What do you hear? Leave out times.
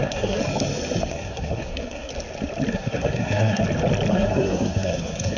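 Scuba diver breathing through a regulator underwater: a hiss on each inhale.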